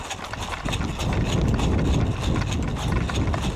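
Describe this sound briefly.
Running footsteps on grass with tactical gear and an airsoft rifle rattling at each stride, the thumps close and heavy to a camera worn by the runner.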